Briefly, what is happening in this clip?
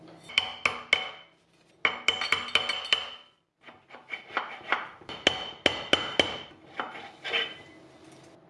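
A metal belt pulley and its spacer sleeve being worked off a small engine's output shaft by hand.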